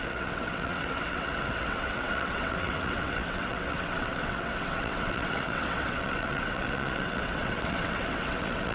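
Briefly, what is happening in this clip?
Tugboat diesel engine running steadily under load alongside a large container ship, with a continuous high whine over the engine's drone.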